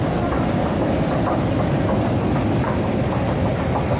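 Loud, steady rumbling noise of metro machinery in an underground station, with a faint rhythmic clatter running through it.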